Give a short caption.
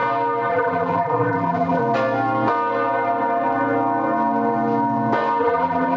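Twenty church bells ringing together in full peal, heard from inside the belfry: a dense, unbroken clangour of overlapping strikes over many steady humming tones, holding at an even loudness.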